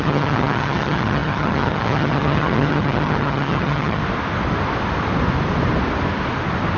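Wind buffeting the microphone, a steady rushing noise, with cars driving past on the road.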